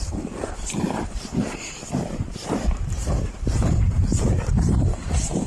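Footsteps crunching on packed snow at a walking pace, about two steps a second, with a low rumble on the microphone that grows louder in the second half.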